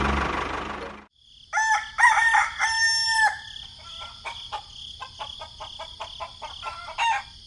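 A loud motor-like running noise cuts off about a second in; then a rooster crows, followed by a run of short clucking calls over a steady high chirring of insects.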